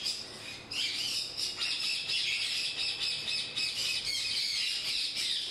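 A flock of caged Indian ringneck parakeets squawking and calling over one another, an unbroken racket of shrill calls that eases briefly about half a second in.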